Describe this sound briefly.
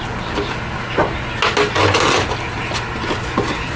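A mixing stick scraping and tapping against a disposable aluminium pie tin as dyed epoxy bedding compound is stirred, in irregular clusters of clicks and scrapes.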